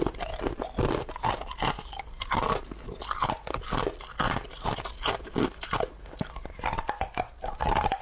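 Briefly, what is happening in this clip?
Hard ice being bitten and chewed close to a clip-on microphone: a dense run of sharp crunches and cracks.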